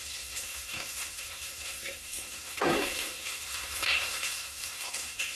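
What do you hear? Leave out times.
Squid and green-onion pancake batter sizzling on a tabletop griddle, a steady fine crackle. A few sharp clicks of chopsticks against dishes stand out.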